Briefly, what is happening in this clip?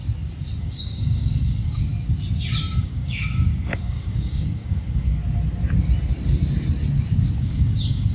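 Forest ambience: scattered short bird chirps over a steady low rumble.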